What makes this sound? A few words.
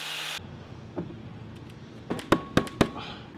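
angle grinder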